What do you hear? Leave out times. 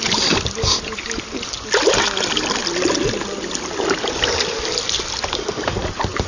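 Oars pulling an inflatable boat through the water.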